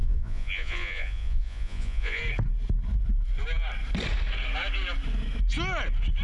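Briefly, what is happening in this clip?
Men shouting commands during a tactical assault drill, broken by several sharp gunshot cracks from rifles.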